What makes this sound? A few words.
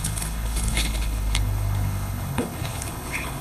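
spoon and bowl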